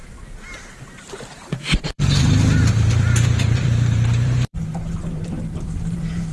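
Montage with two abrupt cuts: first a quiet stretch with faint chirps, then about two seconds in a truck towing an empty boat trailer runs its engine loud and steady, and just before five seconds in this cuts to a quieter, steady low hum.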